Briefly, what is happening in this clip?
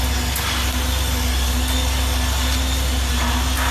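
Concrete pump truck's diesel engine running steadily under load while pumping, a low drone with a slightly wavering hum above it. A few faint knocks are spaced irregularly through it.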